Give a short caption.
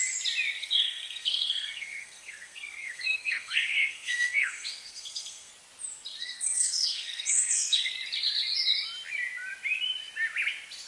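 Several wild birds chirping and twittering in quick clustered bursts of high, rapidly gliding notes that come and go.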